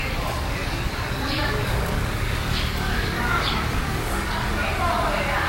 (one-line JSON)
{"title": "XinLu Park, Taipei City - Park entrance", "date": "2014-04-27 10:40:00", "description": "Birds singing, The woman's voice chat, Traffic Sound, Dogs barking\nSony PCM D50+ Soundman OKM II", "latitude": "25.07", "longitude": "121.53", "altitude": "14", "timezone": "Asia/Taipei"}